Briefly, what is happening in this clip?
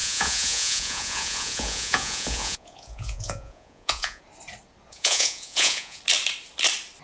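Kitchen cooking: a fast run of sharp knocks and clatter of utensils on cookware.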